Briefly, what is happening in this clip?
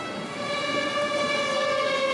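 A school string orchestra of violins, cellos and double basses playing long held notes that move slowly from one pitch to the next.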